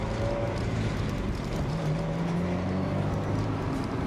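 Subaru Impreza STI's turbocharged flat-four engine and road noise, heard from inside the cabin while driving, the engine note dropping in pitch about three seconds in.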